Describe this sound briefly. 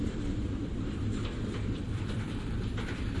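Freight train passing at close range.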